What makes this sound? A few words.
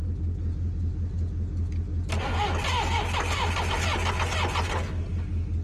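diesel engine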